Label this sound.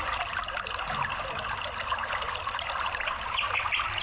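thrush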